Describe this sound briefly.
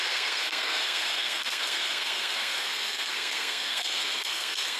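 JNR KiHa 40 series diesel railcars, five cars, moving away down the track, their engine and wheel noise fading steadily as they go. A steady hiss of rain remains underneath.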